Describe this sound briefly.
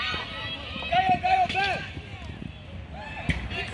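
Shouting voices of players and sideline onlookers during a box lacrosse game, with scattered sharp clacks of sticks and ball.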